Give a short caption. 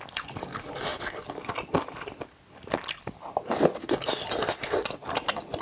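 Close-miked eating sounds: chewing and biting into spicy tteokbokki and a sauce-dipped fried seaweed roll, with crunches from the fried batter. The sound is a dense, irregular run of small clicks and crackles.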